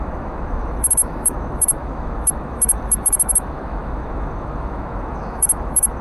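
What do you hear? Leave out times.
Typing-style clicks, short, sharp and very high, in two quick runs.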